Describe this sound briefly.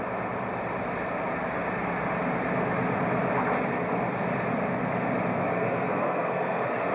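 Class 60 diesel locomotive running with a long train of loaded hopper wagons.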